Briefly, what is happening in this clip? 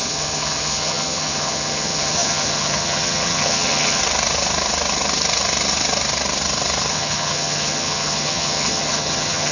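Airbus EC-145 twin-turbine medical helicopter running on the ground: a steady high turbine whine over the fast, even beat of the turning rotor.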